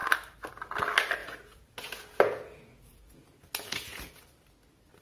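Cardboard trimmer box and its paper leaflets being handled: rustling and scraping with several sharp knocks, dying away after about four seconds.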